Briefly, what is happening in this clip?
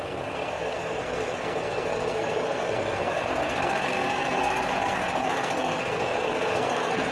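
Petrol backpack leaf blower running.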